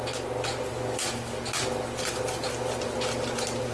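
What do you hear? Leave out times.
Small screwdriver clicking and scraping as it backs out tiny screws from a camcorder's plastic LCD housing: scattered light clicks.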